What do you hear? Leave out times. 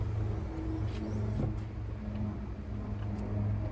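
A car engine idling with a steady low hum.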